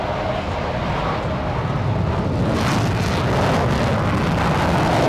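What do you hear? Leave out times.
Loud jet noise of a Mitsubishi F-2 fighter's single F110 turbofan engine as the jet flies overhead. The pitch sweeps and shifts as it passes.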